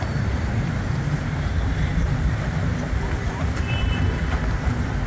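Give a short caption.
Outdoor city ambience.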